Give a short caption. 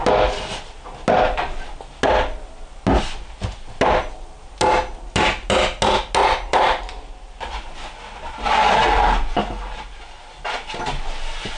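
Claw hammer driving nails into charred pine boards.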